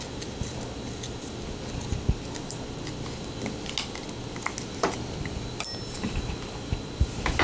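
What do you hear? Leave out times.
Scattered small clicks and taps of metal tools and parts against a SRAM Force 22 shifter's internal mechanism as its pivot pin is worked back out by hand.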